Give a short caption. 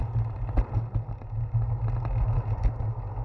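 Bicycle riding over concrete, heard through a handlebar-mounted camera: steady wind rumble and tyre noise, with the bike and mount rattling.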